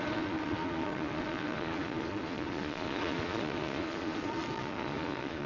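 Double-stack container train rolling past on the downgrade: a steady, even rumble of wheels on rail with a faint clickety-clack and a thin, steady whining tone running under it.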